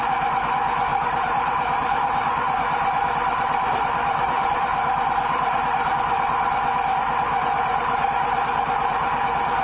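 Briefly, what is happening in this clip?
A machine running steadily: an even motor drone with a fast, regular pulse underneath that does not change in pitch or level.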